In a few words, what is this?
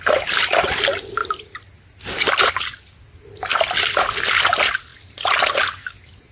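water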